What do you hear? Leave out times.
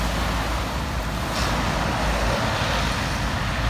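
Waves washing onto the beach, with wind buffeting the microphone, over a steady low engine rumble.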